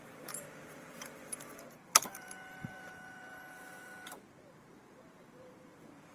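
A motorcycle ignition key is handled with small clicks, then turned on with a sharp click. A steady electric whine follows for about two seconds and then cuts off: the KTM Duke 390's fuel pump priming as the dashboard powers up.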